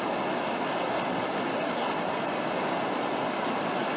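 Loud, steady rush of whitewater pouring over a standing river wave.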